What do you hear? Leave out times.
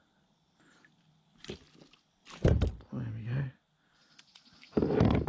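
Short muffled bursts of a man's voice and a few knocks on the plastic kayak hull as a freshly landed bass is handled.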